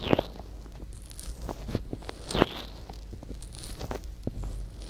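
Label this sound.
fingertip rubbing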